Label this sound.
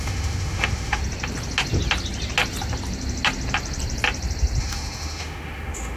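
cricket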